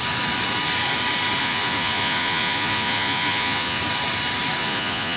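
Handheld electric hair dryer running steadily, blowing air at close range: an even whoosh with a faint steady whine.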